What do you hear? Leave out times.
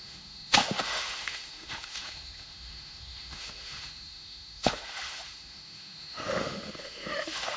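Boots stepping and sloshing through shallow water and wet mud.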